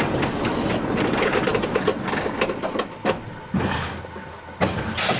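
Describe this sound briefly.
Steam locomotive shunting.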